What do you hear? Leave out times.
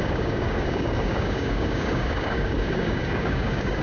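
Honda CRF250L's single-cylinder four-stroke engine running at a steady cruise, mixed with wind rush on the camera microphone.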